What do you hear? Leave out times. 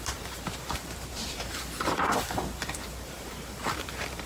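A page of a hardcover picture book being turned by hand: a light click.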